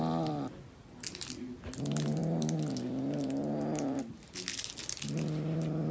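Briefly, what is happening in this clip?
Siamese kitten growling over a toy held in his mouth.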